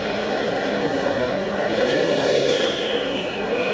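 Radio-controlled scale Ural truck running as it crawls over rocks, a steady engine-like drone. A thin whine falls in pitch over the last second and a half.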